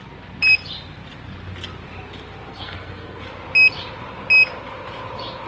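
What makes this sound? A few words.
AC control board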